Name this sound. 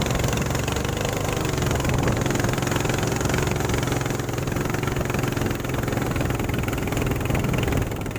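boat engine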